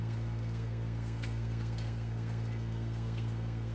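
Steady low electrical hum, with a few faint, scattered clicks of eating: chewing and a plastic fork on a plastic food tub.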